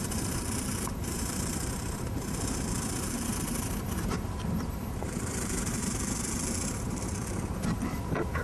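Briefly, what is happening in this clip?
Coloured pencil shading on paper: soft scratchy rubbing in stretches of back-and-forth strokes.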